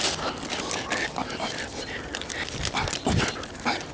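Rustling and crackling of wooden branches and dry leaf litter being handled and stepped on, with a dull thump a little over three seconds in.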